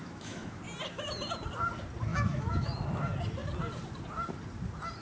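Mallard ducks quacking on a pond, many short calls scattered throughout, with a low rumble about two seconds in.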